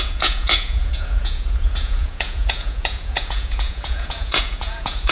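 Paintball guns firing: a string of sharp pops, three loud ones close together about half a second to half a second in and two more near the end, with fainter pops scattered between.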